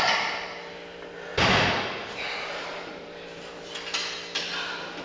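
Metal gym weights clanking: a sharp clank at the start, a heavy, deep clank about one and a half seconds in, then lighter clinks of cast-iron weight plates being handled near the end.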